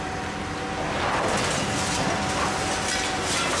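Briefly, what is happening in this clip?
An excavator's engine runs steadily while its arm breaks down a brick tenement wall.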